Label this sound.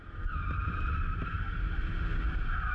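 drift car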